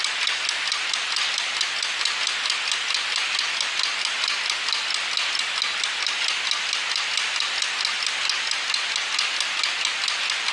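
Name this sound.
kitchen timer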